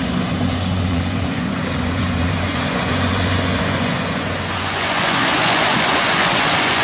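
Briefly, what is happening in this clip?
Soft wash of small waves.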